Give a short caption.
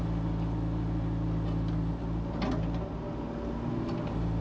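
Mini excavator's diesel engine running steadily while it works, its note wavering at times, with a few sharp knocks and clanks over it.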